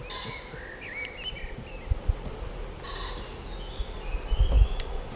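Small birds chirping and twittering in short, scattered calls, with a few low thumps and rumbles underneath.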